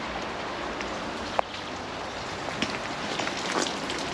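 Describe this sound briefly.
Steady rain falling, with scattered close drops ticking on surfaces.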